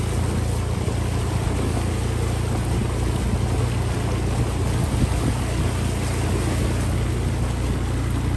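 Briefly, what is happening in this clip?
A small engine running steadily under a broad rushing noise.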